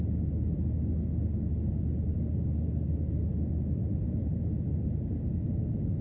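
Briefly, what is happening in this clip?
Cabin noise of a Boeing 737-800 climbing after take-off: its CFM56-7B engines and the air rushing past the fuselage make a steady, deep noise with a constant low hum underneath.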